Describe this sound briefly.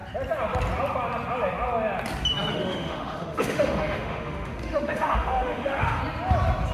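Badminton rally in a large hall: sharp, repeated racket strikes on the shuttlecock among footfalls and short shoe squeaks on the wooden court floor, echoing in the hall. Voices are heard in the background.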